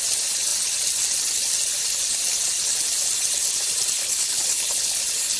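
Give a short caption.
Steady, high hiss of rushing noise that holds an even level throughout.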